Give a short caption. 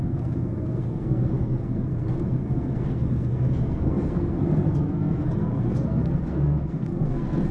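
Mitsubishi Fuso PA-MK25FJ (Aero Midi MK) mid-size bus under way: its diesel engine runs steadily under a low rumble of engine and road noise that swells and eases a little.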